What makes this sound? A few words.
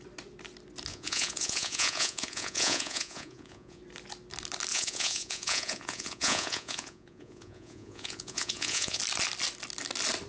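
foil wrapper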